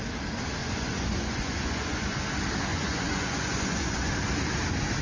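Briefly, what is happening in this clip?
South Western Railway Class 450 electric multiple unit running past on the rails: a steady rumble of wheels and traction motors with a faint hum.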